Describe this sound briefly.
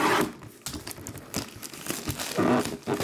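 A cardboard hobby box being unwrapped and opened by hand: its wrapping crinkles and tears in noisy stretches.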